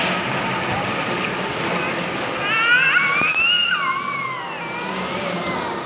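Steady din of an indoor bumper-car rink, with a low hum from the running cars. Between about two and a half and four seconds in, a high voice calls out in a long cry that rises and then falls.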